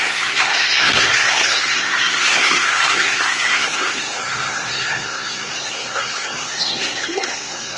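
Outdoor background of an even hiss that slowly fades, with a couple of short bird chirps near the end.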